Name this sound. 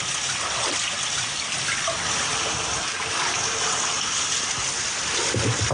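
running water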